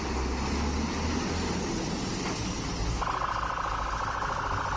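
A fire engine's diesel engine running with a low rumble as the truck pulls out and drives past. About three seconds in, a harsh steady warning tone comes on and holds.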